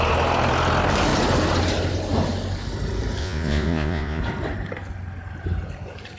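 Motorcycle engines running on the move, with a farm tractor's diesel engine passing close about a second in, where the sound is loudest. It then eases off.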